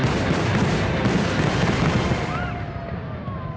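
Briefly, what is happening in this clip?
Aerial fireworks going off in a rapid barrage of loud bangs and crackling.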